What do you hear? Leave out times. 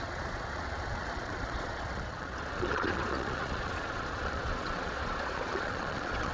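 River water rippling and lapping along a plastic kayak drifting downstream, a steady low rush.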